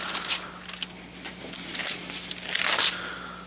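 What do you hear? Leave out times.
Thin Bible pages being turned and rustled in several short, scattered bursts, over a faint steady hum.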